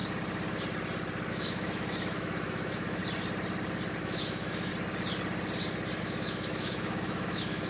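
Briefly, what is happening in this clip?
A steady mechanical hum from a running machine.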